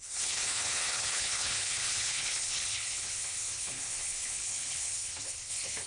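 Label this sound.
sizzling pan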